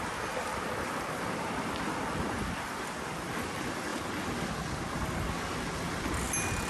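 Steady wind noise on the microphone over street noise while riding a bicycle, with a brief faint high tone near the end.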